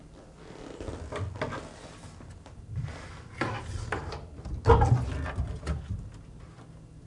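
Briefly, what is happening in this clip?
Handling and opening of a container: scraping and rustling with several knocks.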